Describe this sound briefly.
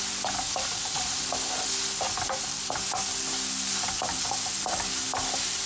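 Sliced onions sizzling in oil in a pan, stirred with a wooden spatula that knocks and scrapes against the pan in quick clusters of taps over a steady hiss.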